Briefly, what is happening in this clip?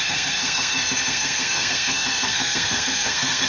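Electric drill driving a drum drain snake, spinning its cable into a kitchen sink drain line.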